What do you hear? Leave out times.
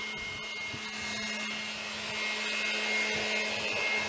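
Handheld electric air blower running steadily, a rush of air over a steady motor hum, blowing water droplets off the washed coils and fins of a window AC unit to dry it.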